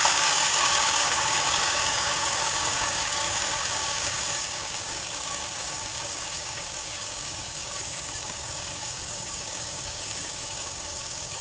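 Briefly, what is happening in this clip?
Tofu blocks deep-frying in hot oil in a pan.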